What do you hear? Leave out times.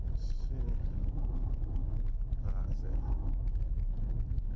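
BMW 325ti Compact's 2.5-litre straight-six and its tyres, heard from inside the cabin as a steady low rumble while the car is driven and slid on an ice track.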